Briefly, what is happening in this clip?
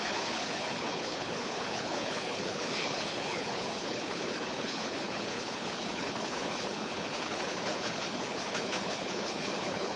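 Union Pacific freight train passing.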